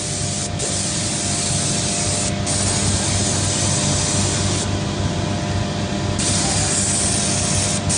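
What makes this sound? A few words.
spray gun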